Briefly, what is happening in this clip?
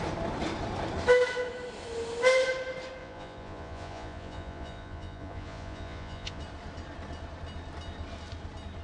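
Climax geared steam locomotive running with a steady clatter.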